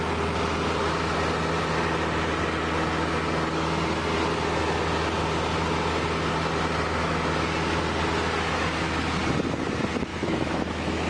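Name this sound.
light aircraft engine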